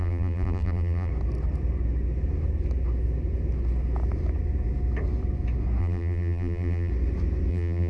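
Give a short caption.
Fishing boat's engine running with a steady low rumble.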